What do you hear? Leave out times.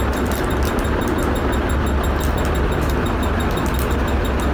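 A steady low hum and hiss of room noise.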